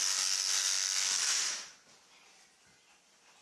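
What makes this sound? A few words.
hair clippers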